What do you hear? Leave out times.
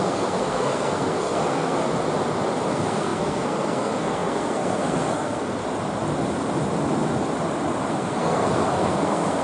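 Steady rush of sea surf breaking over a rocky reef and washing against the breakwater, with some wind noise.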